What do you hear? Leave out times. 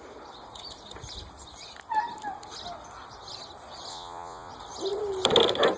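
Sled dogs in a kennel yard giving occasional short whines and yips.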